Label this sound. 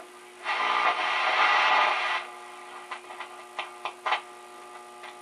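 television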